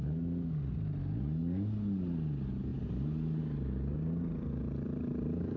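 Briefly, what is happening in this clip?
A car engine revving up and down several times, its pitch rising and falling slowly.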